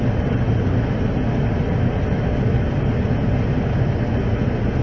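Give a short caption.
Steady low rumble heard from inside a car in a blizzard whiteout: wind blowing against the vehicle mixed with its running and road noise.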